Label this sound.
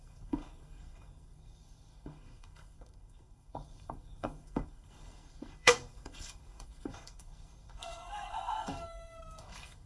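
rooster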